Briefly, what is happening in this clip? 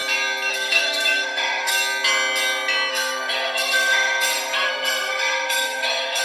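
Russian Orthodox church bells rung by hand in a continuous peal: many small and medium bells struck in quick succession over steady ringing tones.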